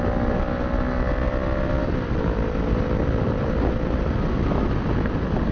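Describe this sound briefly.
Honda CBR500R's parallel-twin engine pulling under acceleration.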